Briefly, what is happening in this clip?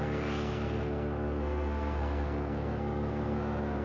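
Paramotor engine and propeller running steadily in flight, loud and even.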